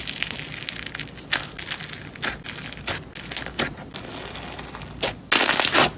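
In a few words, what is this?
slime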